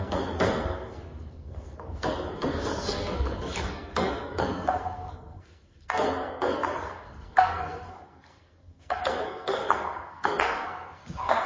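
Table tennis ball clicking back and forth between bats and table in quick rallies, each hit ringing with a short echo in the hall. The rallies break off briefly twice, about five and about eight seconds in.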